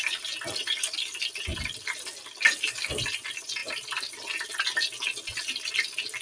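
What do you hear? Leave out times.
Fish frying in hot oil in a covered pan on high heat: a steady crackling sizzle of fine pops, with a few dull knocks of kitchen handling.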